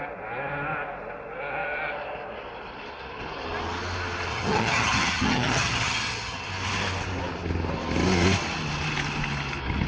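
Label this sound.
dirt bike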